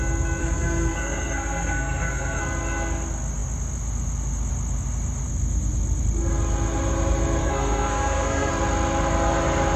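Freight locomotive's air horn: a long blast ends about three seconds in, and after a pause of about three seconds a second long blast starts, as the train approaches and sounds for the grade crossing. A steady low rumble from the train and chirping crickets run underneath.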